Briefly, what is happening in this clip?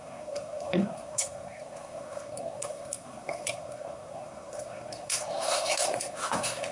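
Irregular small clicks, snips and handling noises of hand work at a workbench, over a faint steady hum.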